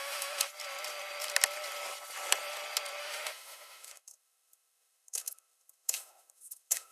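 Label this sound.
power drill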